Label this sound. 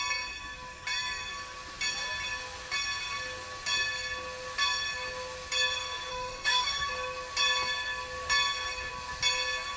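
locomotive bell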